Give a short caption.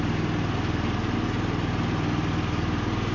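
Kohler Courage 20 hp single-cylinder engine on a riding lawn tractor running steadily.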